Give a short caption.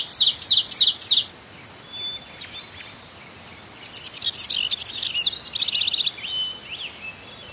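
Small songbirds singing.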